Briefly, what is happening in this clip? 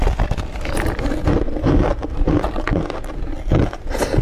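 Close-miked biting and chewing of a block of shaved buckwheat ice.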